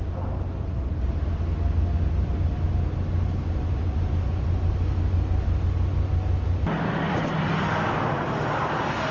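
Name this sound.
traffic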